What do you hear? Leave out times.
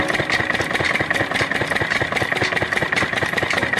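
Miniature model diesel pump engine running at a steady speed: a fast, even chugging clatter with a constant high whine.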